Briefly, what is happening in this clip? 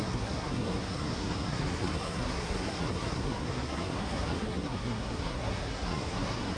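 Steady rush of wind buffeting the microphone of a car driving along at road speed, mixed with the low rumble of tyres on asphalt.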